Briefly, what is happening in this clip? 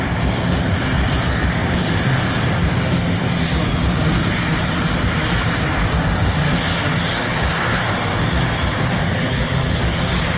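CASA C-295's twin Pratt & Whitney Canada PW127G turboprop engines and propellers running steadily as the aircraft taxis and lines up on the runway.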